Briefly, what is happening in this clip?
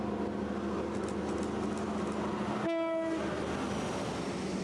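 Metro Trains Melbourne Comeng electric suburban train pulling into the platform and slowing, a steady low hum from its equipment over the rumble of wheels on rail.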